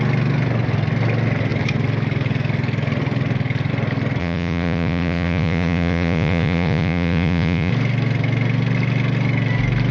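The engine of a motorized wooden outrigger boat (bangka) running steadily underway as a low, even drone, dipping slightly in pitch about halfway through.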